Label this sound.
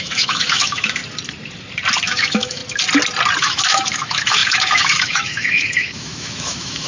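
water splashing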